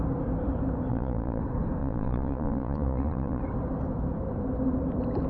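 Small Yamaha outboard motor idling, a steady even hum.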